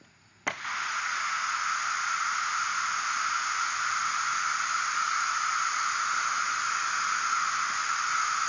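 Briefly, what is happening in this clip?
Compressed air blasting through a home-made coffee-creamer dust cannon: a sharp click as the air is let go.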